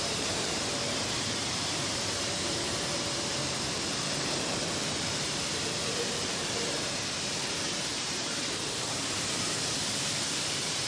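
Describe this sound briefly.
Electric air blower running, a steady rushing of air with a faint constant whine, the kind used to inflate and hold up PVC inflatable tents.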